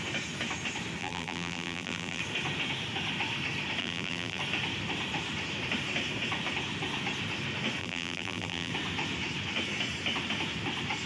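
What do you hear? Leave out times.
Freight train's hopper wagons and open box wagons rolling past close by: a steady rolling noise of steel wheels on the rails with a continuous fine clatter and a steady high hiss.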